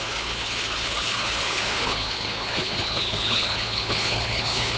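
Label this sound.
motor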